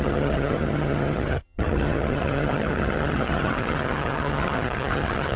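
Steady hubbub of a crowded exhibition hall, with a model train running on the layout somewhere within it. The sound cuts out for a split second about one and a half seconds in.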